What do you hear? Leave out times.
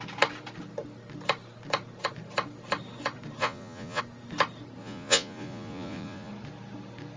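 Chef's knife slicing red potatoes, each cut knocking on a wooden cutting board.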